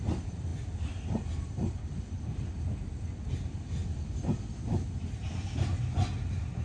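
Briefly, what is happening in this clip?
Container freight train's wagons rolling past at speed.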